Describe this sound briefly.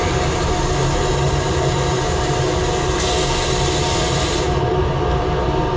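Glassworking bench torch burning with a steady rushing roar and hiss, over a constant hum.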